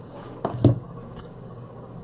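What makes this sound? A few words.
objects on table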